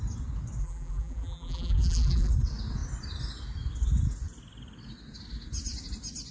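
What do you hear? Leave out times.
Several small birds chirping and singing in repeated short phrases, over gusts of wind rumbling on the microphone.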